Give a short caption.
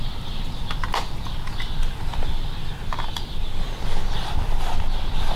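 Outdoor ambience.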